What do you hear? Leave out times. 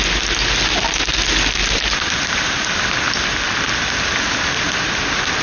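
Sliced garlic frying in olive oil in a skillet.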